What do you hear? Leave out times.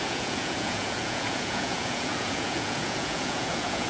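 Small mountain-stream waterfall pouring over rock ledges into a deep pool: a steady rush of water.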